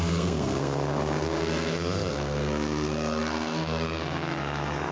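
Small-displacement drag motorcycle accelerating hard at full throttle. The engine note climbs and drops back at gear shifts, about two seconds apart.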